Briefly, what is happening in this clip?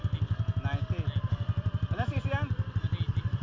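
Yamaha NMAX scooter's single-cylinder engine idling steadily.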